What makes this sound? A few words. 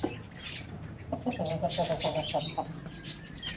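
chicken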